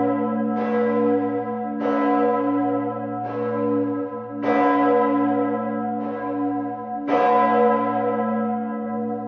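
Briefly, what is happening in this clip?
Gloriosa, the 3,700 kg bronze bell of Bremen Cathedral cast in 1433, swinging and ringing on its own.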